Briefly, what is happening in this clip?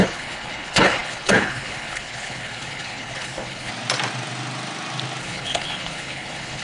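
Meat cleaver chopping through a whole roast pig's crackling skin and bone on a chopping block.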